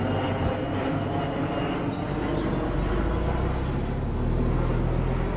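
Audi sedan's engine pulling away from the curb and accelerating down the street, with a deep exhaust drone building from about one and a half seconds in.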